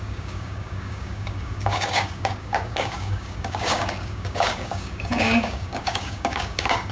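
Light, irregular clicks, taps and rubbing of objects being handled, starting about one and a half seconds in, over a low steady hum.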